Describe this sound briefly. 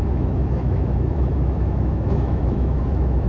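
Alexander Dennis Enviro500 double-decker bus (Euro 5) cruising at highway speed, heard from the lower deck: a steady engine drone and road and tyre noise, with a faint high steady whine running through it.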